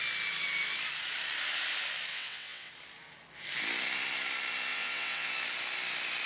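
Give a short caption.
A 2 kg rotary hammer drilling steadily into concrete paving blocks.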